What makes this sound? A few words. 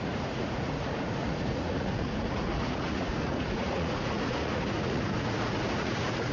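waves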